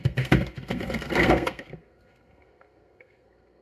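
A loose block of ice knocking and rattling inside an upside-down plastic container, then sliding out and dropping into a water jug with a loud plop a little under two seconds in.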